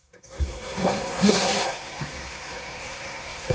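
Kohler Cimarron toilet tank refilling after its water supply is turned back on. About half a second in, the fill valve opens and water hisses and runs into the emptied tank, with a brief louder hiss early on and a few light knocks.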